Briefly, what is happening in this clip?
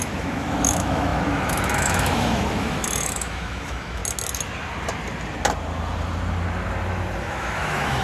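Road traffic passing: a low rumble with a rush of tyre and engine noise that rises and fades several times.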